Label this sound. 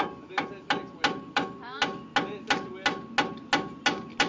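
hammer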